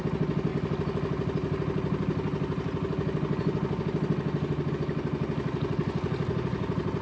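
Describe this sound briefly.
Small fishing boat's engine running steadily under way, a fast even throb.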